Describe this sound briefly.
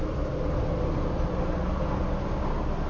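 A 2007 VW GTI's turbocharged 2.0-litre four-cylinder engine heard from inside the cabin while being driven hard. The engine note climbs under acceleration and drops back several times with shifts and lifts, over steady tyre and wind noise.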